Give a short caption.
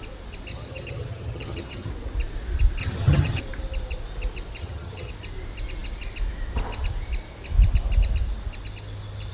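Small birds singing: rapid runs of short high chirps.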